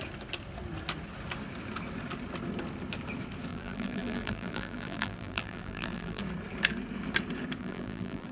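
Model railway train running on a curve: a steady low hum from the locomotive's small electric motor, with sharp clicks at irregular intervals as the wheels of the coach and goods wagons cross the rail joints.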